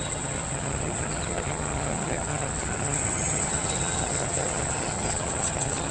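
Insect chorus trilling steadily: one even, high-pitched drone.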